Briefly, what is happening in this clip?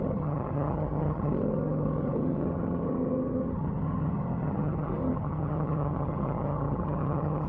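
Yamaha YZ-series off-road motorcycle being ridden, its engine revving up and dropping off again and again as the throttle is opened and closed.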